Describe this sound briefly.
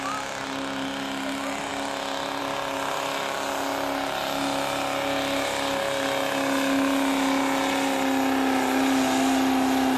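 Modified diesel pickup truck pulling a sled under full throttle: the engine runs loud and steady at high revs with a high, steady whistle over it.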